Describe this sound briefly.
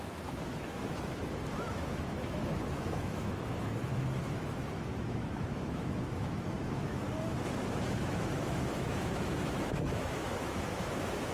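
Ocean surf breaking and washing over a rock shelf, a steady rush of water with some wind on the microphone.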